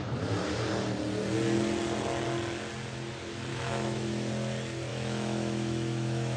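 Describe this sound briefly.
Car engine revved high and held during a tyre-smoking burnout.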